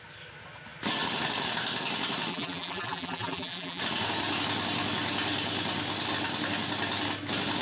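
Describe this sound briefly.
A few knocks.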